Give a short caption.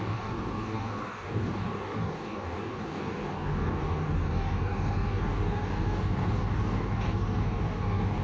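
A New Holland 3630 tractor's diesel engine runs steadily under load. It is driving a tractor-drawn straw reaper, and the reaper's machinery is running along with it.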